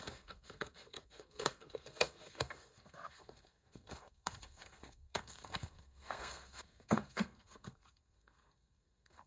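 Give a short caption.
Cardboard boxes and plastic packaging being handled and opened: rustling, crinkling and tearing, with scattered sharp knocks and clicks from boxes and product cases.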